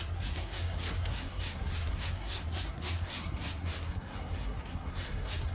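Hand spray bottle spritzing meat: quick hissing squirts about three a second, over a steady low rumble.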